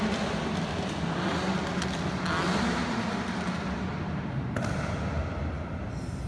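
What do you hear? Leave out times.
Lamborghini Aventador LP700-4's V12 through an ARMYTRIX header-back valvetronic exhaust, driving up through a multi-storey car park with the engine note rising and falling a little.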